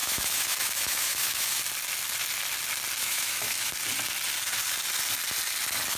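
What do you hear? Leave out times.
Marinated whole fish frying in hot oil in a ridged grill pan, a steady sizzle, with a few sharp clicks and scrapes of a metal slotted spatula as the fish is turned over, its underside browned.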